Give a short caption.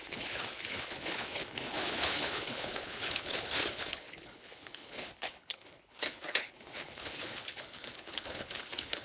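Plastic mailer bag crinkling and tearing as it is slit open with a utility knife and pulled back, with the clear plastic wrap underneath rustling.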